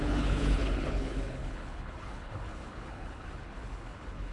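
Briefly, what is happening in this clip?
Road traffic: cars driving past, engine hum and tyre noise.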